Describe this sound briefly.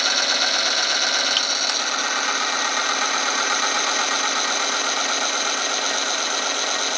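Clicks and taps from the rig being readied.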